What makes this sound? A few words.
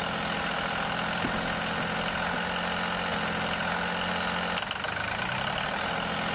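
tractor engine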